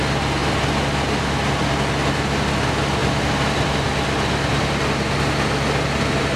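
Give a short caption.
Helicopter in flight: the steady, loud drone of its engine and rotors.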